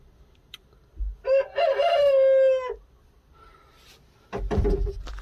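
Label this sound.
rooster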